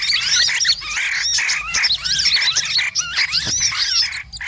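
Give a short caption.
Dense, unbroken chorus of many small birds' chirps, whistles and fast trills at a steady high level: a bird-luring call recording (suara pikat) meant to draw birds of all kinds in.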